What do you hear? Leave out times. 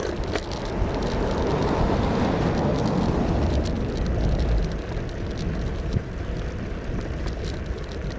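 Wind rumbling on the microphone, mixed with road noise from riding along a road.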